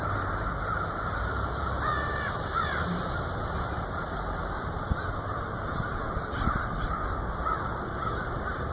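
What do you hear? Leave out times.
A large flock of crows in flight, many cawing at once, with the calls overlapping into a steady din.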